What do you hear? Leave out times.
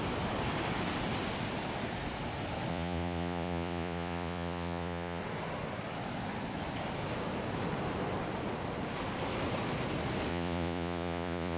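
Sea surf washing onto a sandy beach: a steady, loud rush of noise that swells and eases, with wind rumbling on the microphone.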